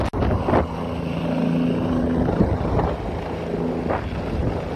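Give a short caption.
Helicopter in flight heard from an open doorway: engine and rotor noise buried under heavy wind buffeting on the phone's microphone.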